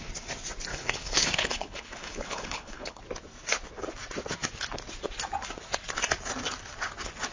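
Crinkling and clicking of a disposable plastic glove and a clear plastic dessert box being handled, with a metal spoon scooping soft cake.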